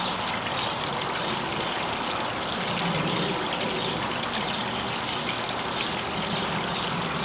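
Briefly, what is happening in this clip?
Small garden waterfall: water spilling over stacked flat stones into a shallow pool in a steady trickle.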